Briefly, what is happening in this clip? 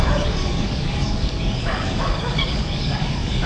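Wind rumbling on the microphone.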